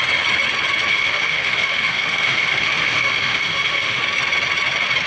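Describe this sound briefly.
Heavy-duty electric drill running steadily with its tool turning inside a cylinder liner bore of a Massey Ferguson 385 engine block, a constant high whine over metal-on-metal noise.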